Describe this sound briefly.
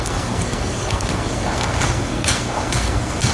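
A few sharp clicks and knocks of things being handled on a work counter.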